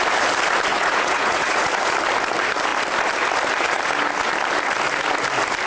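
Guests clapping, a steady round of applause greeting the newly married couple's first kiss.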